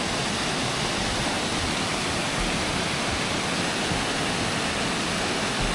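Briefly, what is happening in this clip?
Waterfall cascading over rocks into the river: a steady, even rush of falling water.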